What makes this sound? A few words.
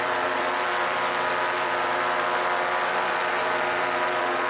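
paramotor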